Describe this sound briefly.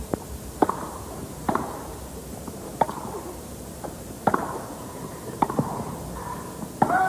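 Tennis ball struck back and forth with rackets in a baseline rally.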